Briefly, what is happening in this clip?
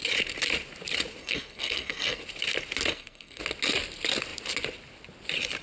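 Footsteps crunching and snapping on dry pine needles and twigs on a forest floor: irregular runs of short crackles.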